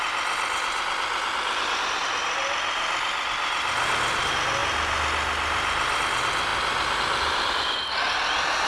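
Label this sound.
RC machine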